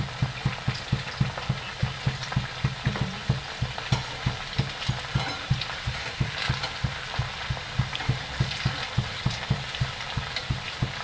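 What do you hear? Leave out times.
Potato bhajis, besan-battered potato slices, sizzling and crackling as they deep-fry in oil over a low gas flame, turned now and then with a slotted spoon. A fast, regular low pulsing runs underneath.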